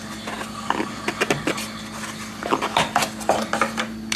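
Paper wrapping rustling and small cardboard boxes being handled as a boxed ceramic paint pan is unwrapped by hand, with scattered light taps and one sharper tap about three seconds in.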